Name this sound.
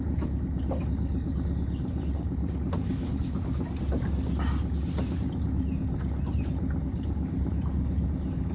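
boat engine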